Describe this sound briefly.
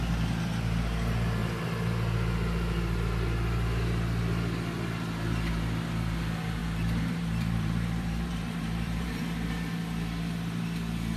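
Engine of earth-moving machinery hauling fill, running steadily out of view.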